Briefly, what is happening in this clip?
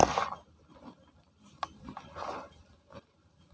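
Dry, dusty cement chunks crushed and crumbled by hand, the crumbs and powder pouring back onto a loose pile in irregular crunchy bursts.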